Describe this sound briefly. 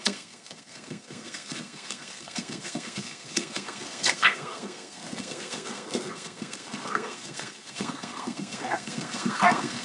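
A litter of young puppies yipping and whimpering.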